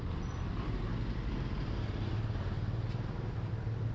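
Steady running noise of a motor vehicle on the move, a low even hum under a rushing hiss.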